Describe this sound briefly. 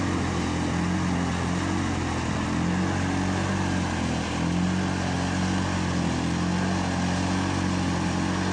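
Polaris ACE single-seat off-road vehicle's engine running at a steady speed, without revving, while the machine sits bogged in deep mud.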